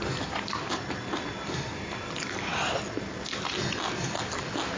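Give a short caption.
Close-miked mouth sounds of chewing chow mein noodles: a steady run of small wet clicks and crunches.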